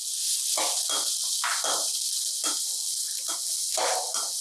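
Chopped onions sizzling in hot oil in a metal kadai, just added to be sautéed soft, while a perforated metal spatula scrapes and stirs them in strokes about twice a second.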